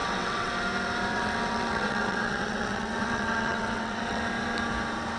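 Electric quadcopter in a Millennium Falcon shell, its propellers humming steadily in several tones and slowly growing fainter as it flies off.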